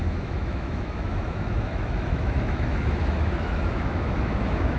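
Steady low rumble with a faint hiss: outdoor urban background noise, with no distinct event.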